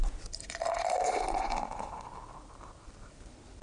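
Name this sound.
beer can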